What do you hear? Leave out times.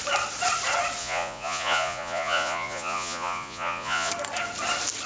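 Beagles baying in quick, overlapping calls while running a rabbit's trail.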